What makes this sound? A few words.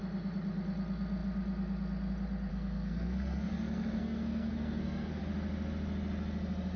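wheel loader engine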